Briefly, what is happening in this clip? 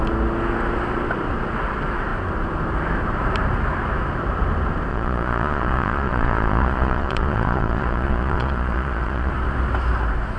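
Car driving, heard from inside the cabin: steady low engine and tyre rumble with road noise, the engine note shifting in pitch with speed, and a few faint ticks now and then.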